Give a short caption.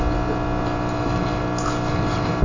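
Close-miked chewing of a big mouthful of pad thai rice noodles: scattered soft wet mouth clicks and a few low thumps.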